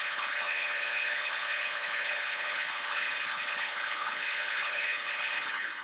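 Proctor Silex mini food chopper's motor running steadily at full speed, its blade puréeing chickpeas, roasted garlic and peppers into hummus. Near the end it winds down and stops.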